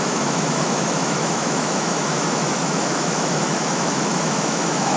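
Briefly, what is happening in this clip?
Steady faint hiss of outdoor background noise.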